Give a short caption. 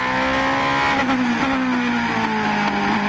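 GP2 car's Mecachrome V8 heard onboard at racing speed.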